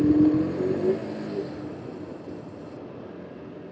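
KTM RC 200's single-cylinder engine running while the bike is under way. The engine note is strong for about the first second and a half, then fades steadily through the rest, leaving a fainter mix of engine and road noise.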